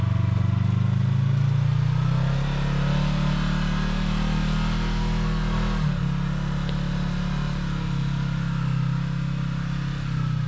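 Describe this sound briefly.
Kawasaki KRX 1000 side-by-side's parallel-twin engine pulling up a steep, loose dirt climb, its revs rising and falling as it works over the terrain.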